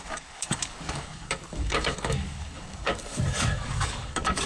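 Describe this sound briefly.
Irregular knocks, scrapes and clatter of someone climbing down a wooden ladder: boots and gloved hands on the timber rungs.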